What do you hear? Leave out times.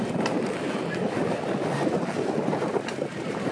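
Enduro dirt bike engines revving unevenly as riders work over a log obstacle, with a few sharp knocks scattered through.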